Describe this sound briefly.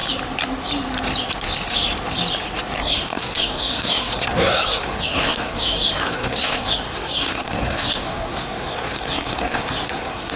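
Utility knife blade whittling a small wooden lure body by hand: a continual run of short scraping cuts, some bunched close together, as thin curls of wood shave off.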